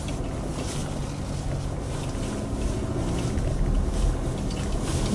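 2016 Chevrolet Colorado Z71 pickup driving slowly on a dirt track: a steady low engine drone with road and tyre noise, heard inside the cab, growing a little louder toward the end.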